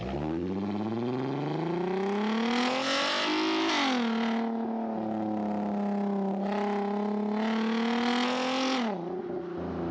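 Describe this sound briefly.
Car exhaust recorded right at its quad carbon-fibre tips while driving: the engine note climbs through the revs in repeated pulls, drops sharply at each gear change and sweeps down as the car slows.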